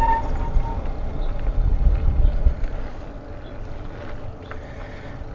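Riding noise from an e-bike on a paved trail: wind buffeting the microphone and tyre rumble. It is heaviest in the first three seconds and eases after. A thin steady whine sounds briefly at the start and fades out about a second in.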